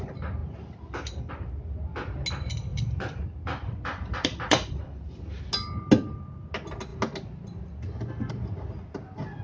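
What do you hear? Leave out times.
Sharp clicks and knocks of a wrench and hands on the metal motor bracket, pulleys and drive belt of a Daewoo washing machine, as the belt is taken off.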